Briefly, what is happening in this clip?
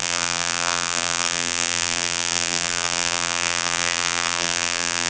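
Steady hiss of steam escaping from a standing steam locomotive.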